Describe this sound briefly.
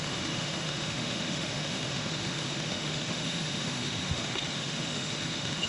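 Steady hum of machine-shop equipment.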